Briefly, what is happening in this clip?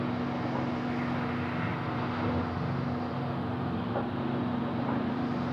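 A steady droning sound with a constant low hum under a wash of noise, without a beat or pauses.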